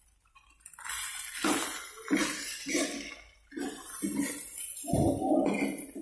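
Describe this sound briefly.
A metal spatula scraping and clinking against a wok as fried rice is stirred and tossed, in irregular strokes.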